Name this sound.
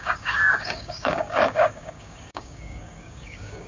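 food mixing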